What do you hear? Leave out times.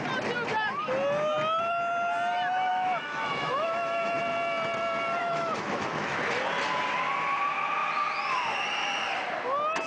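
Riders screaming and whooping on a steel roller coaster: a string of long held screams, one after another, over the rush of wind and the train running along the track.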